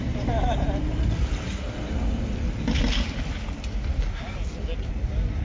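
A steady low rumble with faint background voices, briefly about half a second in and again about two and a half seconds in.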